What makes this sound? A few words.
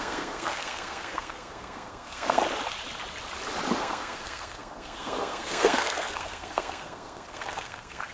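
water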